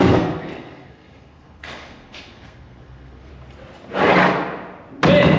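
Thuds and knocks of a primed plywood mold and duct parts being lifted, set down and shifted on a folding table: one sharp thud just after the start, two light knocks about one and a half seconds in, and two heavier thumps near the end.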